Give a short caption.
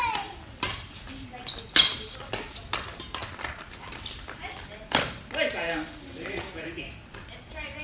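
Badminton rackets striking a shuttlecock: sharp, irregularly spaced smacks ringing in a large hall, with players' voices between them.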